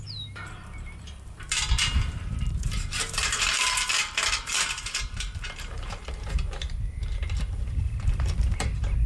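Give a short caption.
Steel chains clinking and rattling as chain walker tensioners are worked along them on a fence stretcher bar, tensioning woven wire fence.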